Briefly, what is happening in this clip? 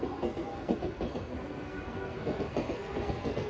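Mumbai suburban local electric multiple-unit train running past and pulling out. Its motor whine rises slowly in pitch as it picks up speed, over a rhythmic clatter of wheels on the rails.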